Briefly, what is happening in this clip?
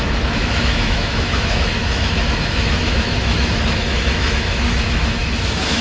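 A long freight train of loaded open wagons rolling past at speed: a steady heavy rumble with rhythmic wheel clatter over the rail joints.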